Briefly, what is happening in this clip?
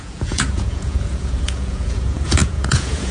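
Slime being pressed and worked by hand.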